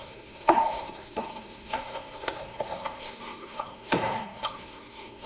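A spatula stirring and knocking against a non-stick frying pan while mashed cassava fries with a steady sizzle. The knocks are irregular, with the loudest one a little past the middle.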